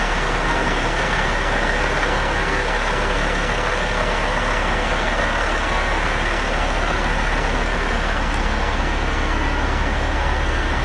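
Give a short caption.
2007 Caterpillar C15 inline-six diesel engine idling steadily.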